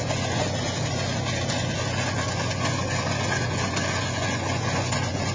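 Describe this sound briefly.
Tractor engine and a PTO-driven stone-picking machine running steadily: a continuous mechanical drone, unchanging throughout.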